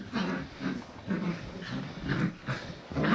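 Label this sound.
puppy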